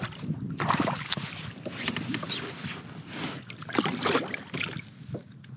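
A hooked largemouth bass thrashing and splashing irregularly at the water's surface beside a kayak as it is played in.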